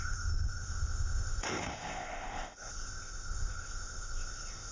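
A single unsuppressed rifle shot from a 22-243 bolt-action rifle about one and a half seconds in: a sharp crack followed about a fifth of a second later by a second crack.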